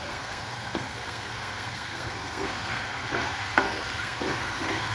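A tomato-onion masala sizzles steadily in a metal kadhai. From about three seconds in, a wooden spoon stirs it, giving a run of short scrapes and knocks against the pan.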